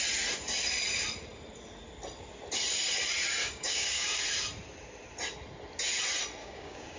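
London Northwestern Railway Class 350 Desiro electric multiple unit rolling slowly past into the platform. A low rumble runs under about five short bursts of hissing, each up to about a second long.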